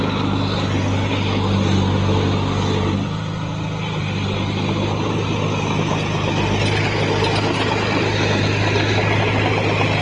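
Heavy diesel engine of earthmoving machinery running steadily, easing off slightly about three seconds in.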